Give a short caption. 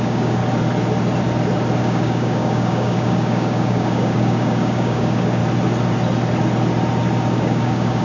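A reef aquarium's pumps running, a steady low electrical hum with a faint even hiss over it.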